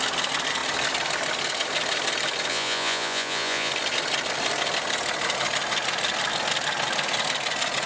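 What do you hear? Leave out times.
A 2001 VW Jetta's VR6 engine running steadily with a fast metallic rattling clatter over it. The owner suspects worn timing chains but is not sure.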